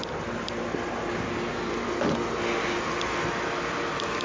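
A 2015 Ford Mustang EcoBoost Roush Stage 1's turbocharged 2.3-litre four-cylinder idling steadily, its exhaust note audible at idle. There is a single sharp thump about two seconds in.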